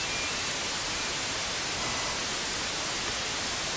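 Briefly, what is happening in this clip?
Steady hiss of static from a HackRF software-defined radio demodulating narrowband FM on an empty 5.8 GHz cordless-phone channel, with the squelch open and no signal present.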